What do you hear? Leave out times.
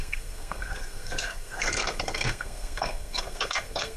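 Clicks and light knocks of a plastic soldering-station case and multimeter probes being handled.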